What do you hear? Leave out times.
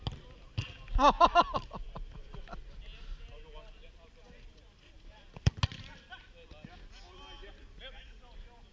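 Five-a-side footballers calling and shouting across the pitch.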